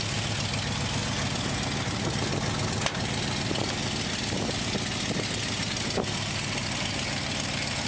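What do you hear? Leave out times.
Ford 302 V8 of a 1951 Ford F-1 pickup idling steadily.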